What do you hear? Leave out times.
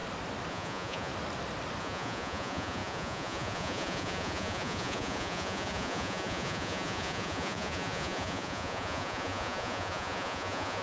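A forest creek running.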